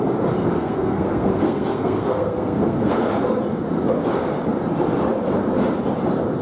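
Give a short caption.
London Underground Northern line 1995 Stock train running through a tunnel, heard from inside the carriage: a loud, steady rumble of wheels on rail with a humming drone and occasional rail clicks.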